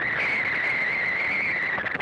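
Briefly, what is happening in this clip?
A motor yacht's engines running under way, with a loud, high whine that sets in suddenly and wavers up and down in pitch as the boat manoeuvres, over a rushing noise.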